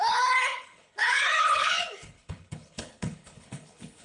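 Two high-pitched wordless calls from a young child in the first two seconds, then a quick patter of bare feet running across a hardwood floor.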